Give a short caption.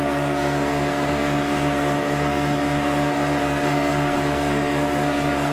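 Motorboat engine running at steady high revs.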